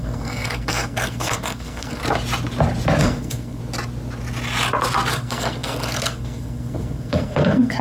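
Scissors cutting through folded drawing paper in a series of short, irregular snips, with paper rustling as the sheet is turned and the cut quarters are handled.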